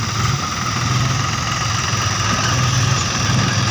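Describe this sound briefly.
Diesel tractor engine idling steadily.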